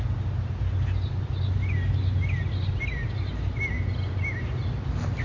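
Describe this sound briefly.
A bird chirping.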